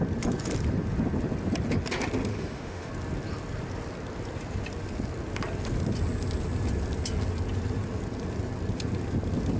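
Riding a bicycle: wind buffeting the microphone of a bicycle-mounted action camera over the rumble of the tyres on the road, with scattered small clicks and rattles from the bike.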